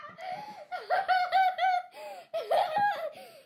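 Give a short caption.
Young girl laughing hard while being tickled.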